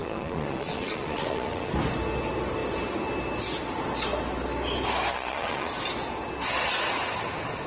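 Paper cutlery molding machine running: a steady mechanical noise broken several times by short hisses, with a thump about one and a half seconds in.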